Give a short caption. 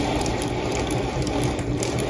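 Märklin Z-scale model train, a BR 96 steam locomotive model hauling freight wagons, running along the track.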